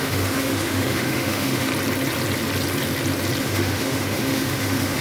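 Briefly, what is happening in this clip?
Chunks of green mango frying in mustard oil in a steel kadai: a steady sizzle as the oil bubbles around them, cooking until their colour changes. A steady hum runs underneath.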